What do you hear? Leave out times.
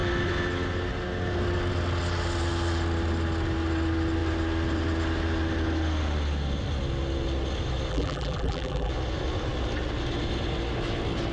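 Vintage Hodaka motorcycle's single-cylinder two-stroke engine running steadily at road speed, heard from on the bike. The engine note dips and recovers several times.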